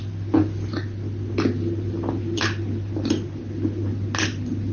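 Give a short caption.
Eating a chunk of pressed white clay dipped in red clay slurry: faint wet mouth and lip sounds broken by about six sharp clicks.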